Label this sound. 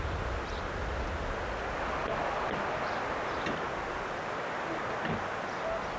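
bicycle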